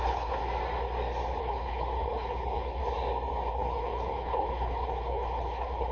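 MARTA Red Line rapid-transit train running at steady speed through a tunnel, heard from inside the car: an even rush of wheel and rail noise over a low, steady hum.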